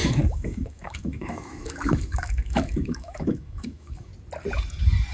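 Water splashing and sloshing as a hooked fish thrashes at the surface beside a boat, with a louder splash right at the start and then small irregular splashes and drips.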